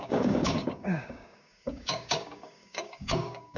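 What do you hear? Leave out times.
Hammer blows on a driver sleeve, seating a new armature ball bearing onto the shaft of a Lincoln Ranger 300DLX welder-generator. A few scattered knocks come first.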